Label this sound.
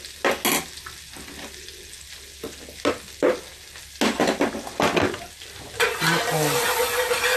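whisk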